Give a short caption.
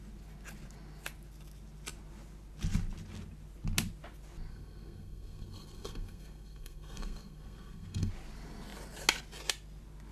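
Masking tape being peeled off painted plastic model aircraft wings: short, quiet rustling pulls among scattered light clicks as the plastic parts and a small metal tool are handled.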